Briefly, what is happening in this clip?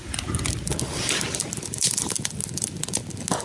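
Campfire of dry spruce twigs and birch bark crackling.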